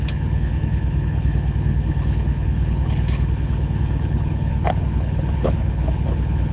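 A truck's diesel engine idling with a steady, low pulsing drone. A few light clicks and taps come from a plastic butter tub being handled.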